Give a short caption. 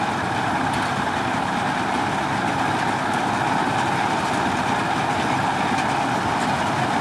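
Classic Massey Ferguson 640 combine harvester running while it cuts wheat.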